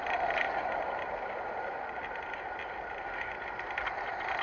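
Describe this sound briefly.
Bicycle on the move: steady rolling noise, broken a few times by short clusters of clicking and rattling.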